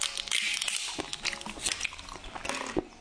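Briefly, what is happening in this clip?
Candy being crunched and chewed close to the microphone.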